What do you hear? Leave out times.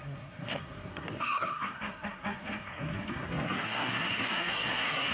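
Steam locomotive No. 4, a 2-6-4 tank engine, heard at close range. A low rumble and a run of clicks and knocks come first.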